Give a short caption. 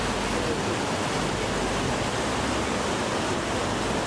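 Water spilling steadily over the small weirs between concrete trout-farm raceways and pouring in from their inlet pipes, a loud, even rush of falling water.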